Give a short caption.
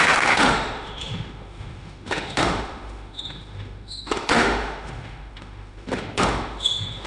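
Squash rally.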